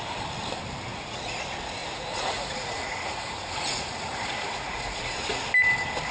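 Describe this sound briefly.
Steady noise of 1/8-scale electric RC buggies running around a dirt track.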